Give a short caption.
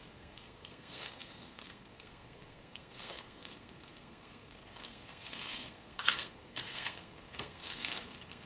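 Paint pen tip scratching and dabbing on a paper hang tag in short, irregular strokes.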